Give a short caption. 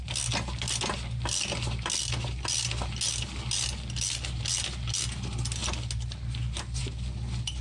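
Hand ratchet backing out a bolt on the shifter bracket.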